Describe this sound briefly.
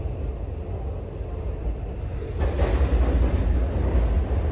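MTR Kwun Tong Line C-train heard from inside the carriage while running: a steady low rumble of wheels on rail.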